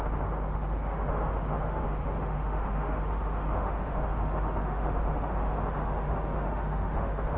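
Steady dark ambient rumble: an even noise bed with a low hum beneath it, with one brief pop near the end.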